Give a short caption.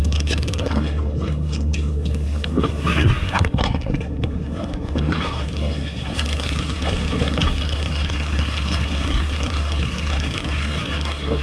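Outboard motor idling steadily on a small boat, a low even hum.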